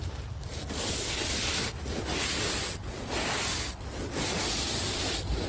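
A snow pusher's cutting edge scraping along an asphalt driveway as it is pushed through heavy wet snow on a hand truck. It makes a rough, rasping hiss in surges about a second long, with short dips between them.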